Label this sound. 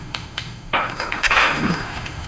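rooster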